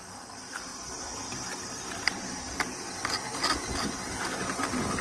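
Footsteps and dry grass crackling and rustling, with scattered irregular ticks, over a steady high insect drone.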